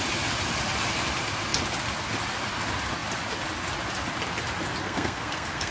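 Steady rain falling, with a few faint drips of water.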